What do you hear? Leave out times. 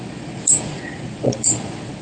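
Computer mouse clicking.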